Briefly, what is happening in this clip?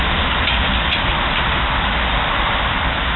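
Norfolk Southern diesel freight locomotives passing close at a grade crossing: loud engine rumble and wheel noise.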